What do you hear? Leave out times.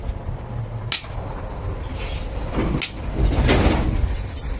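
Hand hammer striking red-hot steel from a broken chainsaw blade on a small post anvil, hot forging it into a cane knife.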